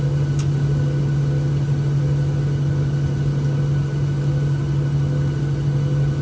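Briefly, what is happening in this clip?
Steady cabin drone of a jet airliner on the ground before takeoff, with the engines at idle: a strong low hum with a few faint steady higher tones over it.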